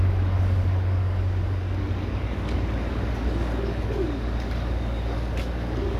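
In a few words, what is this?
dove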